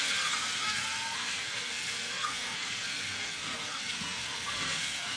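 Water poured into a hot skillet of dark browned gravy base, hissing and sizzling into steam as it is stirred in. The hiss is loudest near the start and settles a little as the pan cools.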